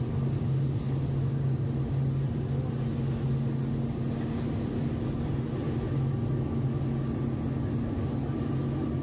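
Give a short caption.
Speedboat engine running steadily under way, a constant low drone with a steady rushing noise over it.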